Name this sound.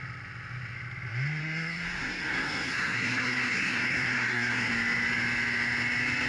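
snowmobile engine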